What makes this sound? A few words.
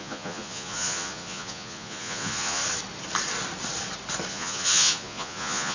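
paper rubbing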